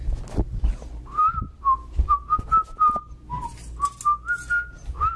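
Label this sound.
whistling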